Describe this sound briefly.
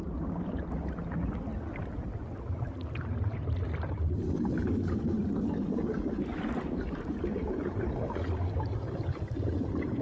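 Underwater ambience.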